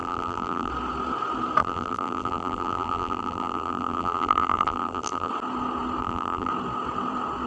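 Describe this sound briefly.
Steady mechanical hum with a constant whine, under a few faint clicks and light taps.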